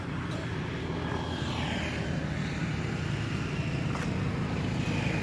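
A steady low engine drone, growing gradually louder.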